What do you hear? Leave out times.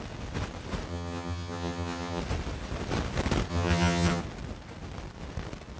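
Loud rumbling, crackling audio disruption on the recording, coming in uneven surges and burying a man's voice.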